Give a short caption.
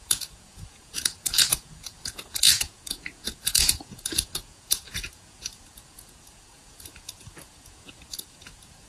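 Wire lock pick scratching and clicking against the levers inside a small Squire 220 lever padlock while it is held under light tension and picked.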